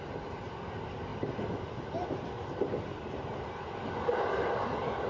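JR East 209-series electric train running along the track, a steady rumble of wheels on rail heard from inside the train, growing a little louder about four seconds in.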